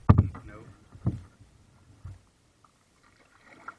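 Knocks and bumps on a plastic kayak's hull, picked up through the camera mounted on it. There are four in the first two and a half seconds, the first two the loudest, and a faint voice comes in near the end.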